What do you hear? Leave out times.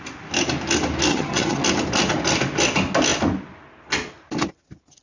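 Hand socket ratchet clicking in quick runs while driving in the bolts that hold a plastic radiator fan shroud, with knocks and rubbing of the shroud between runs.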